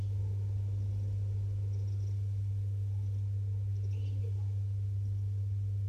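A steady low hum, with faint voices in the background and a voice starting just at the end.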